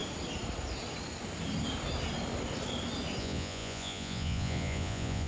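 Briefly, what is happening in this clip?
Small birds chirping on and off over a steady low outdoor rumble.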